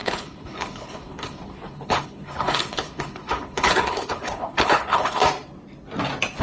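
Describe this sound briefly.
Irregular clicks, taps and knocks of a Traxxas Bandit RC buggy's body shell being pressed and worked onto its chassis, with a few sharper knocks among them; the shell is not staying on.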